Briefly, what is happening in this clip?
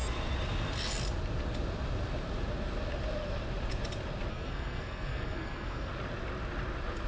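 Steady road and wind rumble of a moving vehicle, heard from on board, with a few sharp clicks or rattles along the way.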